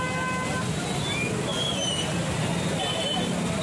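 A vehicle horn gives a short toot near the start, over steady street and traffic noise with people's voices.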